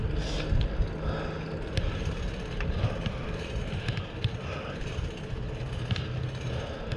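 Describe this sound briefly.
BMX-style fixed-gear bike being ridden on asphalt.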